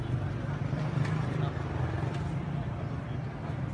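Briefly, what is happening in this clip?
Outdoor street-market background noise.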